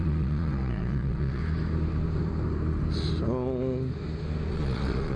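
Motorcycle engine running at a steady cruise while riding along a street, heard from the rider's position. A short wavering voice-like sound comes in about three seconds in.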